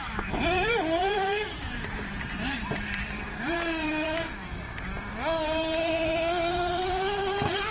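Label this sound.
RC car engine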